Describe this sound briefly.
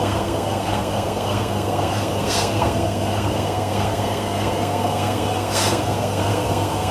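Two front-loading washing machines in their final spin, a Miele W5748 spinning up for its final burst and a Whirlpool AWM 1400 spinning at low speed, giving a steady hum and whir. A few faint high clicks come through it.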